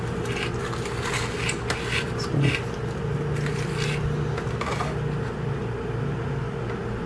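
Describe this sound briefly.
Scattered small clicks and taps from a soldering iron and a spring-loaded desoldering pump working at a circuit board while stepper-motor pins are unsoldered, over a steady low hum.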